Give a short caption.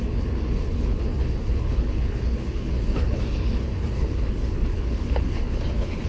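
Steady low rumble inside a Shinkansen carriage standing at the platform.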